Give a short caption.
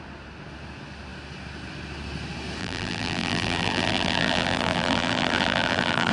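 Red diesel multiple unit passing close by, its engine and wheels on the rails growing steadily louder to a peak.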